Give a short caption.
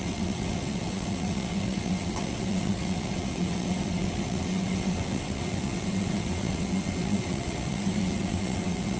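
Boeing 777-300ER's GE90 turbofan engines running at taxi power, heard inside the cabin beside the wing: a steady low drone with a faint high whine, unchanging throughout.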